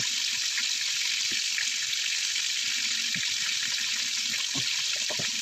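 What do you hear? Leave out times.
Chicken pieces with garlic frying in butter in a pan.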